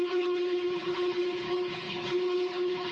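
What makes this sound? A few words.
steam whistle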